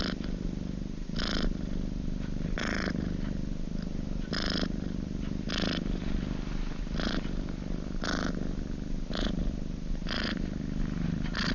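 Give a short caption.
Domestic cat purring steadily and close up.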